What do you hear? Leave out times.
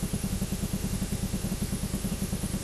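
Steady low buzzing hum with an even hiss over it, unchanging throughout: the noise of a blank, unrecorded stretch of videotape.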